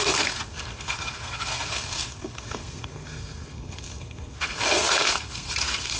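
Gloved hands crushing and crumbling a block of damp Sahara dry floral foam into a plastic tub. The crunching comes in two louder bursts, at the start and about five seconds in, with softer crumbling between.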